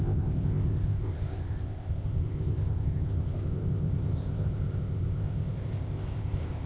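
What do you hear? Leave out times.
Busy street-market ambience: many people talking at once, with motorcycle engines running and passing close by.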